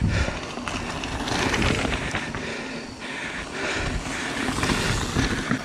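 Mountain bikes rolling over a leaf-covered dirt trail: a rustling crunch of tyres on dry leaves, with a few sharp clicks and rattles from the bikes.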